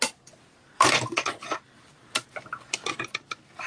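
Clear plastic cutting plates of a hand-cranked die-cutting machine being handled and set in place over a die: a sharp clack about a second in, then a run of light clicks and taps.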